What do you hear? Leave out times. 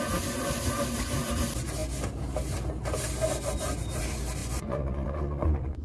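Paper towel rubbing oil around the inside of a metal springform cake pan.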